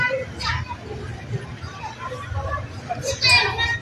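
Voices of an outdoor crowd: adults and children talking and calling out at scattered moments, with one voice louder near the end.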